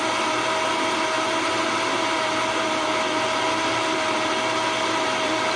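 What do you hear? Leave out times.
Vitamix S50 blender blending thick pancake batter, with its speed dial turned by hand.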